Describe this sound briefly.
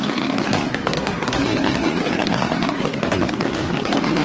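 Aerial fireworks shells bursting in a continuous barrage, a dense, unbroken din of bangs and crackles with only a few brief dips in loudness.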